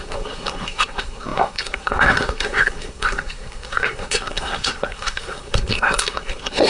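Close-miked eating: chewing and sucking soft marrow from roasted marrow bones, with many irregular sharp wet clicks and mouth smacks.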